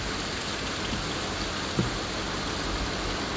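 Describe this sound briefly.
Steady rushing noise of water.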